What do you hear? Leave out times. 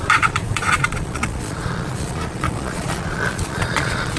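Small metal screwdriver picking and scraping at a glued-in screw cover on the aluminium bottom case of a laptop.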